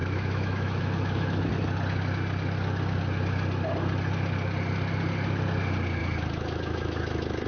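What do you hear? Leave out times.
Ford 800 tractor's four-cylinder engine pulling steadily under load as the tractor moves off from a stop in fifth gear, on a cold engine.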